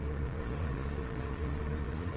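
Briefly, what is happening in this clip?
Airbus A220's Pratt & Whitney PW1500G geared turbofan engines running at taxi power, heard inside the cabin as a steady rumble with a constant mid-pitched drone over it.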